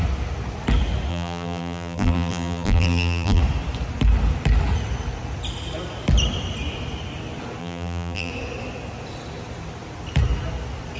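A volleyball thumping on a wooden gym floor and off players' hands: about ten sharp impacts at uneven intervals, most of them in the first half and two more near the end. Short high squeaks come between some of the thumps.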